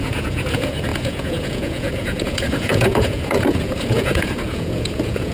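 Dog picking up and handling a long wooden branch in its mouth: twigs knocking and scraping against each other, with a quick cluster of clicks and cracks about three to four and a half seconds in.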